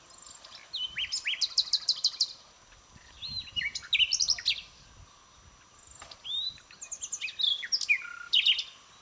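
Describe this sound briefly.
Common nightingale singing.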